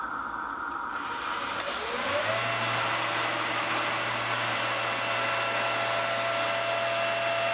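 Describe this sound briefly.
CNC milling machine (a converted RF45 mill) running an end mill through a 1911 pistol slide, a steady machine tone over a constant high hiss.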